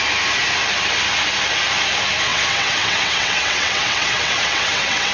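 Plastic pelletizing line running: a steady, loud machine noise, a continuous hiss over a low hum, with no distinct strokes or changes.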